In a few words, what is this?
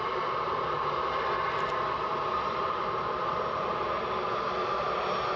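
jet engine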